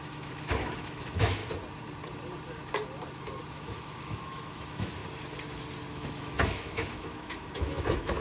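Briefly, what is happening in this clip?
Rear-loading garbage truck's diesel engine running, with the hydraulic whine of the cart tipper and packer blade rising and fading in several cycles. Sharp bangs of plastic garbage carts being tipped and knocked against the hopper come at irregular intervals.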